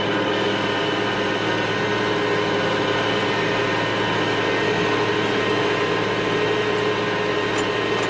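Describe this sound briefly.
IH 3788 2+2 tractor's turbocharged diesel engine running steadily under load, pulling a 13-shank chisel plow through cornstalks, heard from inside the cab.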